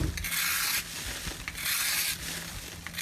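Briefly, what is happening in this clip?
Draper four-sided bladed hand scraper stripping old antifouling paint off a boat's keel in repeated rasping strokes.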